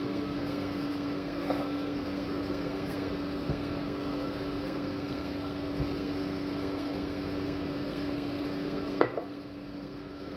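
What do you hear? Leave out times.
Steady mechanical hum from a kitchen appliance or fan, with scattered sharp clinks and knocks of glass and utensils handled on the counter.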